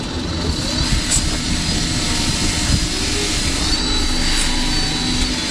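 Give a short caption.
Wood lathe running with a dye-soaked rag pressed against a live-oak spinning top as it turns.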